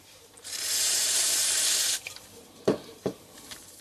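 Aerosol contact cleaner sprayed from a can with a straw in one steady hiss of about a second and a half, onto a keyboard's carbon contacts. Two sharp knocks follow, the first the loudest, and a short click near the end.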